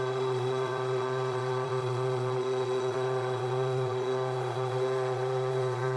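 TwoTrees TTC 450 CNC router running a test cut in plywood: a steady, loud machine whine from the spindle motor, holding one pitch throughout. It is "a bit noisy".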